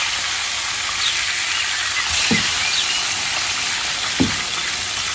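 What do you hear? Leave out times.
Two whole sea bream shallow-frying in hot oil in a frying pan: a steady sizzle, with two knocks of the spatula and utensil against the pan as the fish are turned.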